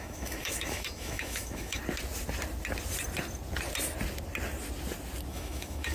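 Footsteps crunching on dry fallen leaves along a dirt path: irregular crisp crackles, a few each second.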